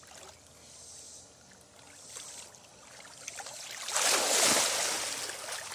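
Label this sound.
water splash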